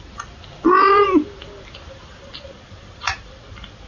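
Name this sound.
cat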